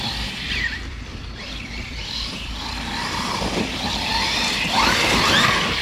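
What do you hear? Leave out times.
Arrma Notorious RC stunt truck's brushless electric motor and drivetrain whining in spells as the throttle is applied and released, the pitch rising and falling with each burst of speed.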